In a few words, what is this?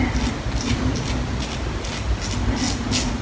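safety razor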